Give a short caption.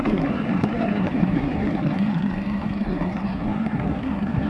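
Ride-on miniature train rolling slowly along its track with a steady rumble of wheels on rails.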